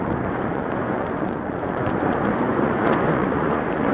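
Skis running over packed snow in a downhill glide: a steady rushing noise that grows slightly louder toward the end.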